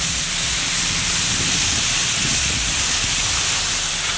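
Steady sizzling of sliced onions, green chillies and freshly added tomatoes frying in hot oil in a large wok.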